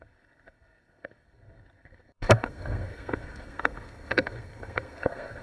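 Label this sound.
fishing reel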